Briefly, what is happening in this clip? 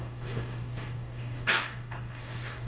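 Objects being handled at a workbench.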